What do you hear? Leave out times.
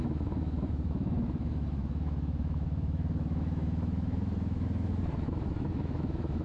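Honda CB500X's parallel-twin engine running under way, its pitch rising and falling again and again with throttle and gear changes.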